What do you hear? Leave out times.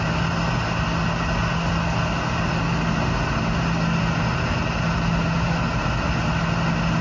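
Steady low drone inside the cabin of a Boeing 717-200 airliner before departure, the hum of the aircraft's air systems and engines, with a constant low tone under it.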